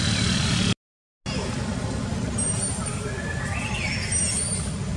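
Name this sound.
ambience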